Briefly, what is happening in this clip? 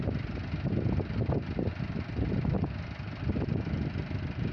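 Massey Ferguson 385 tractor's diesel engine idling with a steady, uneven low rumble.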